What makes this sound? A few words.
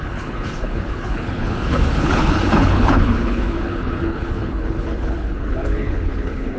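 street traffic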